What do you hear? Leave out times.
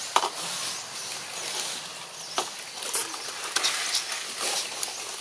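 Outdoor ambience: a steady high hiss with scattered rustles and sharp clicks throughout, and no calls.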